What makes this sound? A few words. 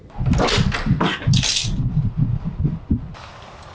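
door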